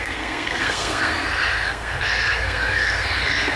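A flock of black-headed gulls calling, many harsh overlapping calls at a distance.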